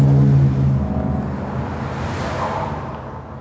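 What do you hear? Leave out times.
Cars passing on a city street in three swells, the traffic noise turned into sustained pitched chords by a vocoder tuned to the street's own resonances, the tones rising and fading with each passing car.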